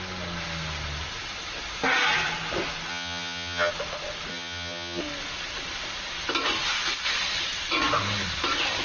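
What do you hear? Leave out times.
Squid and tomato frying in a wok with spice paste, sizzling steadily, while a metal spatula scrapes and clacks against the pan as it is stirred.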